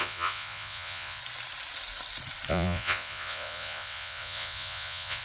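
Steak searing in hot butter in a pan, a steady sizzle, with a few light clicks as a metal spoon touches the pan while basting.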